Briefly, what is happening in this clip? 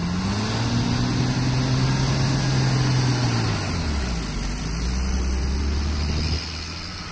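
Tata 10-wheeler truck's diesel engine working hard under load, hauling an excavator up a steep dirt climb.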